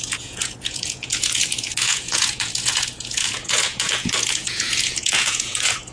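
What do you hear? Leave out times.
Craft knife cutting through two layers of a plastic bubble mailer: an irregular run of crackles and crinkles as the blade drags through the plastic and bubbles.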